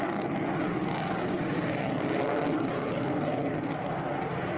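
Loud, steady jet noise from a Finnish Air Force F/A-18 Hornet's twin General Electric F404 turbofan engines as the fighter flies a display manoeuvre.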